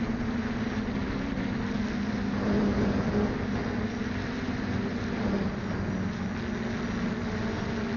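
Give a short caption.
DJI 450 quadcopter's electric motors and propellers humming steadily in flight, picked up by the camera mounted on the drone, over a steady rushing noise.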